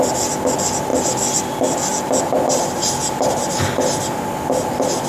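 Marker pen writing on a whiteboard: an irregular run of short scratchy strokes and light taps of the tip on the board.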